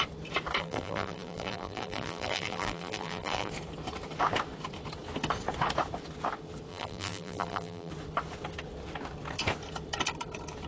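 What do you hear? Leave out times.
Metal hardware clinking and tapping as a bent metal bracket and its bolts and washers are handled and fitted.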